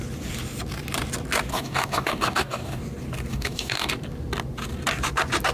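Small scissors snipping through drawing paper: a run of short, irregular snips as the paper is turned and cut.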